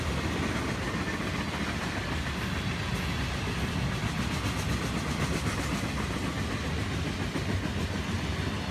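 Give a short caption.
Freight cars of a Florida East Coast Railway train rolling past close by: a steady rumble and rattle of steel wheels on the rails.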